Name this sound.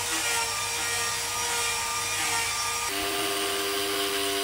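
machine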